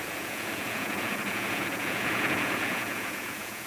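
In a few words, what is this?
aircraft engine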